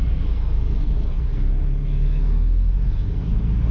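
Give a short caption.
Volkswagen Transporter van's engine heard from inside the cab while driving, its pitch rising several times as it pulls up through the gears, over steady road rumble. A few light clicks and rattles from the cab.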